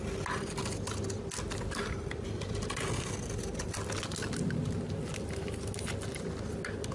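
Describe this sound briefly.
A utility-knife blade shaving and cutting into a bar of soap, making crisp, crackly scraping in repeated short strokes with brief pauses between, as curls and flakes of soap come away.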